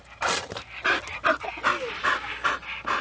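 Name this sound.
dog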